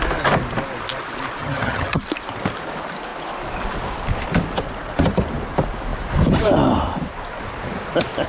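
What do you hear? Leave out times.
Canoe working through a shallow gravel riffle: a series of sharp knocks and scrapes from paddle and hull striking river stones, over the steady wash of moving water.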